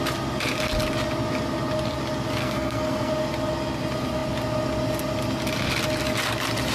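A steady mechanical hum with occasional clicks and knocks of things being handled over it. The hum cuts in and cuts off abruptly.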